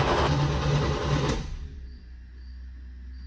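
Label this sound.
starter motor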